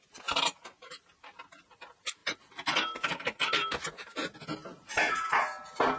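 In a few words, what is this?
metal clatter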